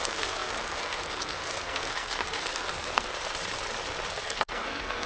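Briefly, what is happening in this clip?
Jumbo shimeji mushroom sizzling as it cooks: a steady hiss with fine crackles, cooking through to a shimeji steak.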